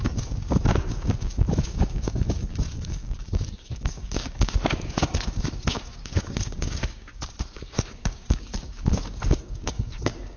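Rapid, irregular knocking and clicking, several strikes a second, easing off slightly near the end.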